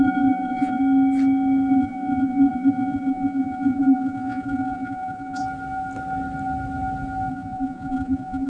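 A metal singing bowl struck once with a wooden mallet, then ringing with a low hum and several higher overtones that fade slowly with a gentle waver and are still sounding at the end. The bowl marks the close of a period of silent prayer.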